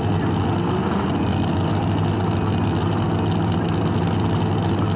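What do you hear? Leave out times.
Two Top Alcohol Funny Cars' alcohol-burning V8 engines running loud and steady at the starting line.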